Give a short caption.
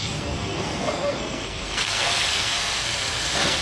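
Oxy-fuel cutting torch hissing steadily as it cuts through the steel edge of a loader bucket, with crackling pops from the molten metal and sparks.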